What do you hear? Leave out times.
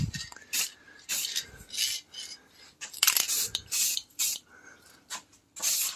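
Krylon Rust Tough gloss enamel aerosol can spraying in a series of short hissing bursts as a brake caliper is coated.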